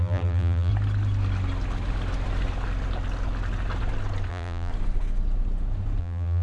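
A 4x4 truck driving a rough trail, heard from inside the cabin: a steady low engine drone, with a crackling, rushing noise from the tyres on the trail surface that swells through the middle and eases off near the end.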